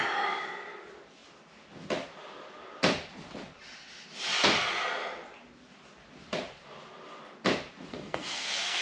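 TRX suspension straps and their buckles clicking and rubbing under load during repeated straight-arm pulldowns, with three forceful exhaled breaths about four seconds apart.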